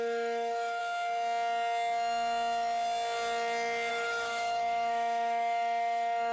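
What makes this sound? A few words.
warning siren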